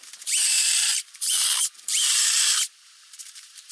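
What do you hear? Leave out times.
DeWalt DCCS620 20V cordless electric chainsaw run in about seven short bursts as it cuts small fallen limbs, each burst opening with a quick rising whine as the motor spins up and cutting off sharply when the trigger is released.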